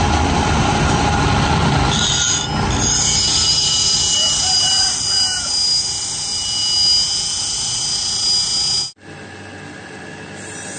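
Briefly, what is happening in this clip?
Metalworking on a rusty steel bearing.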